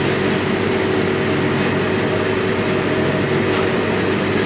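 Steady hum of a commercial kitchen's extractor hood fans, an unchanging drone with a few fixed tones in it.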